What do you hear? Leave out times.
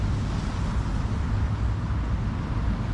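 Steady outdoor background noise with a constant low rumble.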